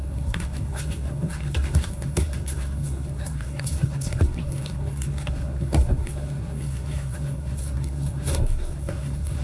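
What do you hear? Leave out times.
Close-miked eating: forks tapping and scraping on steel plates and the chewing of Singapuri noodles, heard as scattered sharp clicks over a steady low hum.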